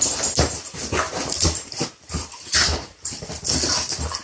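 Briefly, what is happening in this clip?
Two beagles play-fighting.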